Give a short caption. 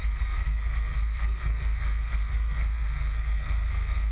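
Wind buffeting an exposed camera microphone: a steady, loud low rumble that flickers but never stops.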